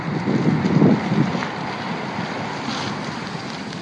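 Wind buffeting a phone's microphone outdoors: a steady rushing noise with heavier low gusts around a second in.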